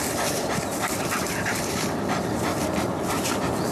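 German Shepherd panting hard in quick, rhythmic breaths while tugging on a stick clenched in its jaws. It is overheated and working at full effort, frothing at the mouth.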